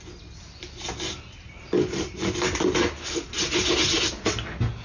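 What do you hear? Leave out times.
A serrated knife sawing back and forth through cured expanding spray foam filling cracks in a truck dash. The quick scraping strokes come in several spells with short pauses between them.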